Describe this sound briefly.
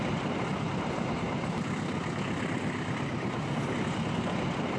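Moving passenger train: a steady, even rumble of the train running along the track.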